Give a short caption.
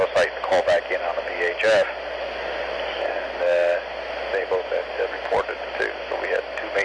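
A man talking in an old, noisy taped phone call, his voice thin and muffled.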